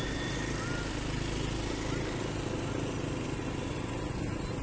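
Motorcycle engine running steadily at low speed, with wind noise on the microphone.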